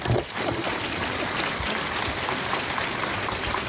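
An audience applauding: a dense, steady patter of many hands clapping that sets in with a loud burst just after the start.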